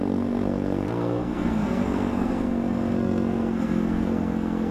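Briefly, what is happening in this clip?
Aprilia Tuono 125's single-cylinder four-stroke engine under power as the bike accelerates.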